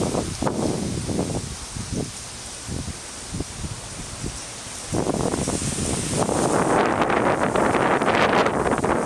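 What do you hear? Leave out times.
Wind gusting on the microphone, with leaves rustling in the breeze.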